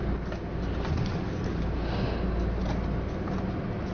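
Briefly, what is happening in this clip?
Eggs being cracked into a plastic bowl: scattered light taps and cracks of shell, over a steady low background hum.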